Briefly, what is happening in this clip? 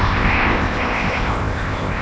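Road traffic: a vehicle passing on the street.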